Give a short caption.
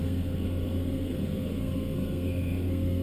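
Caterpillar 324D long-reach excavator's diesel engine running steadily, heard from inside the cab. Its held hum swells and eases a little as the hydraulics are worked to swing and dig.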